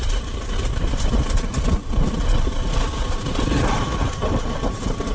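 Motorcycle engine running steadily while riding, under a low rumble of wind on the microphone. About three and a half seconds in, an oncoming motorcycle briefly swells past.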